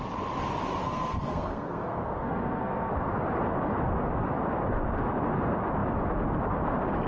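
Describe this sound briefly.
Steady loud rush of big high-water river rapids around a kayak.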